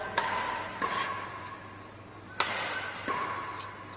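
Badminton racket strings hitting a shuttlecock during a rally: about three sharp hits, two of them close together near the end, over a low hum in a large hall.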